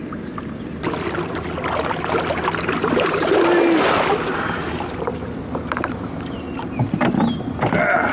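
A big flathead catfish thrashing and splashing at the side of the boat as it is grabbed by the lip and hauled aboard, the splashing loudest about three and a half seconds in. Several sharp knocks follow near the end as the fish is lifted into the boat.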